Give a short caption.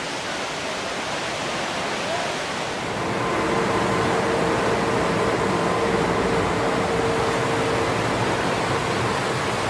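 Roar of the Horseshoe Falls at Niagara: a dense, steady rush of falling water and spray.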